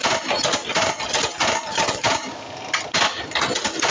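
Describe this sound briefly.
Automatic wire ring-bending machine for No. 8 gauge wire running and turning out rings: a continuous metallic clattering of its feed rollers and bending gear. It works in repeating cycles.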